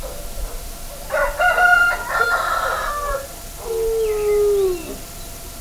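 A rooster crows once, starting about a second in, with a long drawn-out last note that falls in pitch as it ends.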